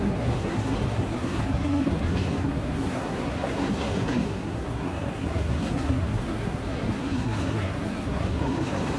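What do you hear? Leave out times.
A long freight train's double-stack container well cars rolling past close by. The steel wheels make a steady, loud noise on the rail that does not let up.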